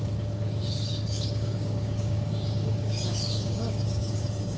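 Small birds chirping in two short bursts of quick, high calls, about a second in and again around three seconds in, over a steady low hum.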